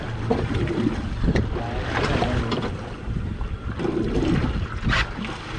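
Wind on the microphone and sea water washing against a boat's hull, over a low steady hum, with a couple of sharp knocks.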